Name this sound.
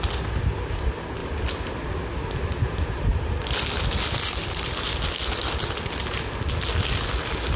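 plastic packaging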